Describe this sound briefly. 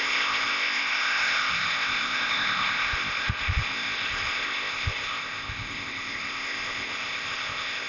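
Kid kart engine running, heard from the kart itself with wind rushing past the microphone; the engine note rises and falls through the corners.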